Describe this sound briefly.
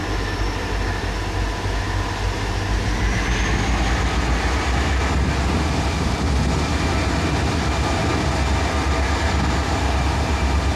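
Canadian Pacific diesel freight locomotive running as it approaches with a train of hopper cars, a steady engine rumble under a whine.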